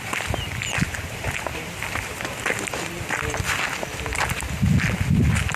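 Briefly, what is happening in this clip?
Footsteps crunching on a gravel and dirt path, short irregular steps.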